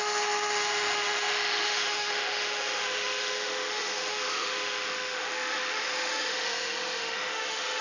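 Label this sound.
model boat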